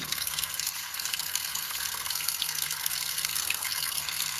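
Tap water running steadily into a pot of gembili tubers in a stainless steel sink, splashing over them as they are rinsed.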